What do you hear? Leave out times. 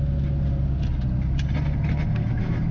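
Tractor engine running steadily while towing a forage harvester, heard from inside the cab, with scattered light clicks and rattles.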